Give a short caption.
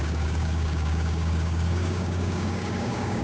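Large engine of a custom show truck heard from inside its open cab.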